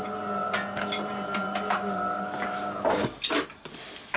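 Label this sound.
mixing bowl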